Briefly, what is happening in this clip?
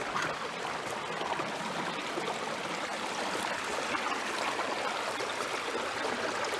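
Small shallow creek flowing steadily over rocks and gravel, a constant trickle of water.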